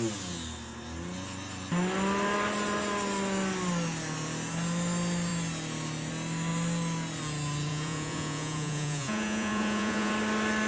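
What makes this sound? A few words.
bench grinder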